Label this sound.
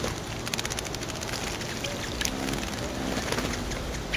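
bird splashing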